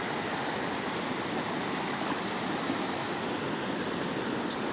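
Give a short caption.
River rapids and small waterfall rushing over rocks.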